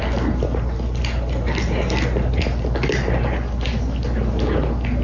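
A cat eating dry kibble from a ceramic bowl: faint, irregular crunching and chewing, with a sharper click about two and a half seconds in and another near the end.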